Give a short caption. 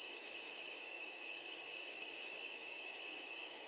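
Crickets chirping at night: a steady high-pitched trill.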